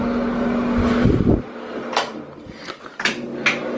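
A steady fan-like hum with a single held tone cuts off abruptly about one and a half seconds in. Then come several sharp clicks and knocks.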